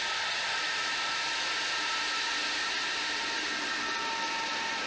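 Tu-22M3 bomber's twin Kuznetsov NK-25 turbofan engines running while it taxis: a steady rushing hiss with several high whining tones held over it.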